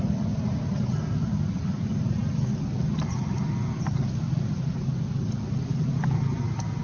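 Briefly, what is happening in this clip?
Steady low rumble of a motor running, its hum strengthening mid-way, with a thin steady high whine and a few faint clicks.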